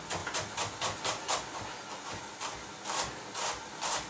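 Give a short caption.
Chef's knife cutting and chopping peeled garlic cloves on a plastic cutting board.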